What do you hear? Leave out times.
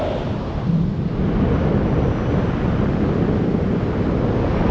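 Freefall wind rushing over the microphone of a wingsuit flyer's helmet-mounted camera.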